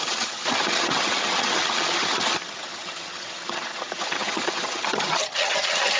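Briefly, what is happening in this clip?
Pattering, rain-like noise that changes abruptly in stretches.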